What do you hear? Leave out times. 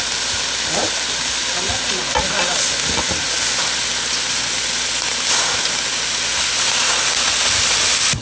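King prawns cooking on a bed of coarse salt in a lidded pot over a gas burner: a loud, dense sizzling hiss with scattered sharp ticks.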